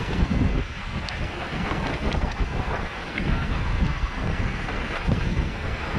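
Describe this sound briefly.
Wind buffeting the microphone of a mountain bike riding down a dirt forest trail, over an uneven low rumble from the tyres and frame, with scattered clicks and rattles as the bike goes over the rough ground.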